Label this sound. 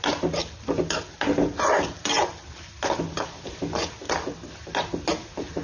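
frying pan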